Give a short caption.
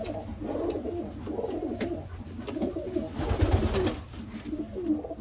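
Many domestic pigeons cooing over one another, a continuous overlapping chorus of low, wavering coos.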